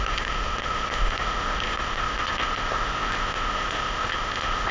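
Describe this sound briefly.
Steady rush of water pouring over a low river dam, with frequent small clicks and taps of fishing gear being handled close by.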